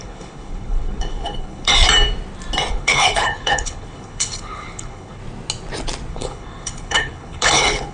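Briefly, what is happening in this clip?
A metal spoon and fork clinking and scraping against bowls while eating soup and rice: irregular short clinks, a few ringing briefly.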